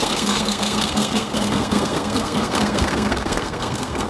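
Hickory wood pellets pouring from a bag into the metal hopper of a Traeger pellet grill, a dense rattling rush, over a steady motor hum from the switched-on grill that fades out about three seconds in.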